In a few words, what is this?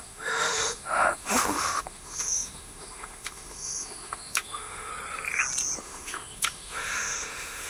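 chewing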